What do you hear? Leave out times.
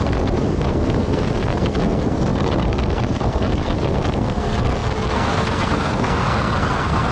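Steady heavy wind rush on the microphone of a Kawasaki Ninja ZX-10R riding at high speed, with the bike's inline-four engine note faint beneath it, its pitch drifting slowly as the bike slows down.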